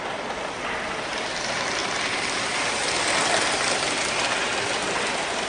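Live-steam model locomotive with its train running past close by on the track. A rushing, hissing noise builds to its loudest about two and a half to three and a half seconds in, then eases.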